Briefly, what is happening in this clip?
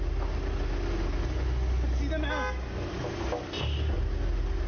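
Road traffic.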